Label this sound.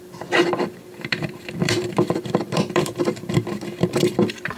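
plastic housing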